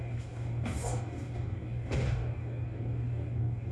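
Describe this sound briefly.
A cupboard or door closing off in another room: a few light knocks.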